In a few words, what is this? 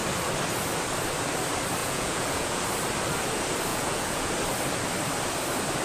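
insects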